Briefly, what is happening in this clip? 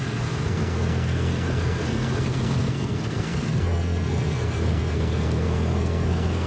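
Tuk-tuk engine running loud while the three-wheeler drives through traffic.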